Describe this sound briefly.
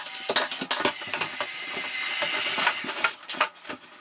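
Carpentry on a softwood stud frame: lengths of timber knocked, dropped and shifted.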